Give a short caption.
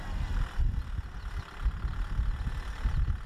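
Kubota M6040SU tractor's diesel engine working under load as the tractor drives through deep mud, its sound rising and falling.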